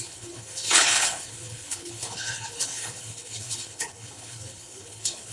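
Freshly fried boondi being tipped from a metal slotted ladle onto tissue paper: scattered clinks and scrapes of metal on the kadai, a short rustling rush about half a second in, and a brief metallic ring near the end.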